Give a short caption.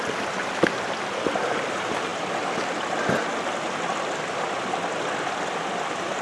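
Steady rushing of running water, as from a hill stream.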